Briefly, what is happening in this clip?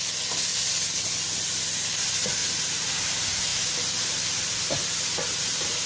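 Shredded vegetables sizzling steadily as they fry in a granite-coated pan, with a wooden spatula scraping and knocking against the pan as they are stirred.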